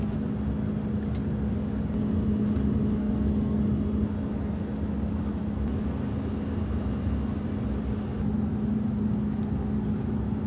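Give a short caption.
Steady hum of kitchen machinery: one constant low drone under an even rushing noise.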